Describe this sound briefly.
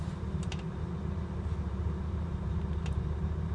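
Steady low drone of heavy marine diesel machinery running continuously, with a constant hum at several pitches.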